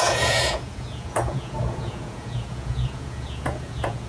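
Soft button clicks on a Sangean CL100 weather radio's keypad as it is being programmed, a few scattered presses that come closer together near the end, after a short burst of noise at the start. Faint high chirps repeat about twice a second underneath.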